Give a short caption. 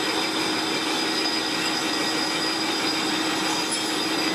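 Steady din of foundry machinery.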